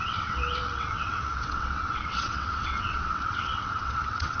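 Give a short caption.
Brood X periodical cicadas chorusing in a steady, unbroken drone at one pitch. Scattered bird chirps sound over it.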